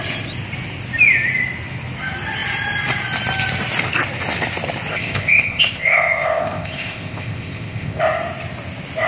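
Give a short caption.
Birds calling outdoors.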